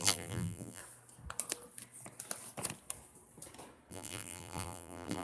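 Crinkly plastic packaging being handled, giving an irregular run of small crackles and clicks, with bumps from the phone being moved about.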